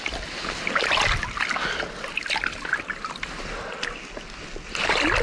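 Shallow seawater sloshing and splashing in a rock pool, with louder splashes about half a second in and again near the end.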